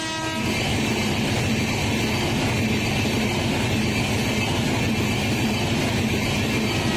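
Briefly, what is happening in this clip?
Amrit Bharat Express passenger train passing at speed.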